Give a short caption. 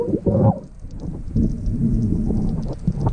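Water noise heard through an underwater camera: a dense low rumble of moving water and bubbles with faint crackling on top.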